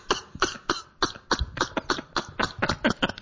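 A man laughing hard and almost silently, in a rapid run of short breathy gasps that quicken near the end.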